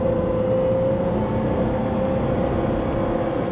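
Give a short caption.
Jaguar X-Type on the move, heard from inside the cabin: a steady engine hum over tyre noise on wet asphalt.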